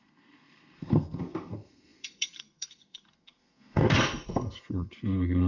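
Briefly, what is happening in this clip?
Small metal carburetor parts and hand tools handled on a wooden workbench.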